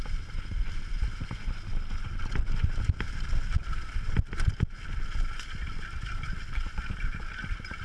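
Mountain bike riding over a leaf-covered forest trail, heard through a bike-mounted action camera: steady rumble and wind on the microphone with the rattle of the bike over the rough ground. Several knocks as the bike jolts over bumps, the sharpest two close together about four and a half seconds in.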